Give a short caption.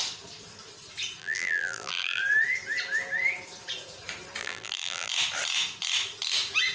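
Javan myna (jalak kebo) chattering and singing without pause: a mix of whistled notes gliding up and down, harsh squawks and raspy clicks.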